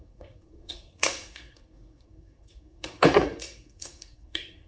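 Boiled Dungeness crab shell being cracked and snapped apart by hand: a sharp crack a little over a second in, then a louder cluster of cracks and crunches about three seconds in, followed by a couple of smaller snaps.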